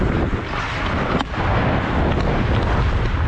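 Low rumble of wind on a helmet-mounted action camera's microphone as an ice hockey player skates, with skate blades scraping the ice and one sharp click about a second in.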